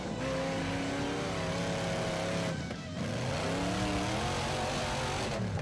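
Off-road rock buggy engine revving hard under load as it climbs, the pitch holding, then rising and falling, with a brief drop about three seconds in.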